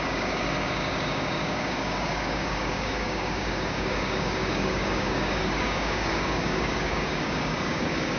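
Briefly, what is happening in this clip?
Scania diesel engine of an auxiliary generator running steadily.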